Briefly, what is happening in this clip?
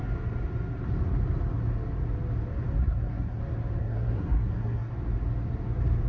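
Steady road and engine noise of a car cruising on a highway, heard from inside the cabin: a continuous low rumble of tyres and engine without breaks.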